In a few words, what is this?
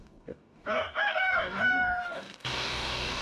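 table saw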